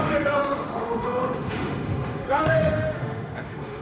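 Basketball game in a gymnasium with a hard court. Sneakers squeak in many short, high chirps, the ball bounces, and players shout, with a louder shout about two and a half seconds in, all echoing in the large hall.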